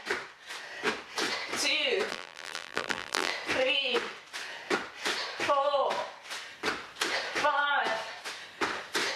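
Two people doing burpees on a wooden floor: a busy run of slaps and thuds from hands and feet landing, with a short vocal call about every one and a half seconds in time with the repetitions.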